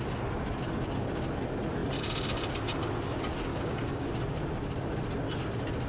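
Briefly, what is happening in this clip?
TEM2 diesel shunting locomotive's engine running steadily under load as it hauls a train of empty wagons, with a few faint clicks from the wheels on the rails.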